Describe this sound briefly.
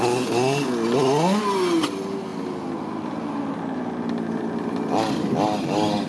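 Small two-stroke petrol engines of King Motor X2 1/5-scale RC trucks revving up and down repeatedly as the trucks are driven hard, often two engines at once.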